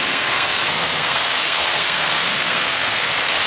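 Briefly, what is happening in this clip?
Steady rain falling, heard as an even, unbroken hiss.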